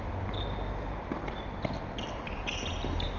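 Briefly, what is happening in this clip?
Tennis ball being played in a rally.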